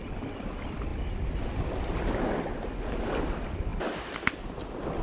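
Small waves washing on a sandy beach, with wind on the microphone, the wash swelling and easing. A few sharp clicks come near the end.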